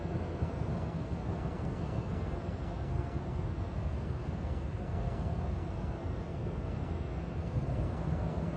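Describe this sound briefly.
NJ Transit diesel locomotive running with a low, steady rumble.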